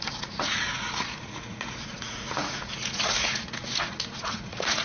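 Paper pages of a hardcover picture book being handled and a page turned: a few soft rustles and clicks, the loudest from about three seconds in.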